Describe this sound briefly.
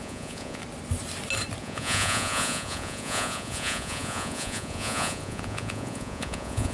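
Wooden chopsticks stirring flour and milk in a glass bowl.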